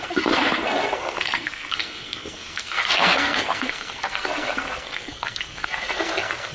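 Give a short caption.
Shallow water splashing and sloshing in irregular bursts as someone wades through it.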